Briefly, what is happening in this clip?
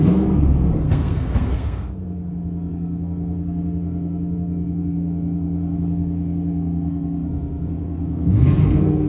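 Built 2013 Mustang GT 5.0 Coyote V8, running on a FuelTech standalone ECU during tuning, heard from inside the car.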